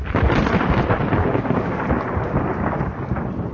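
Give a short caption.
Pairs of low thumps like a heartbeat.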